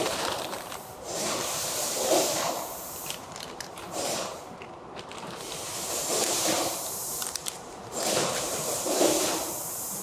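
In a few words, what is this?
plastic bags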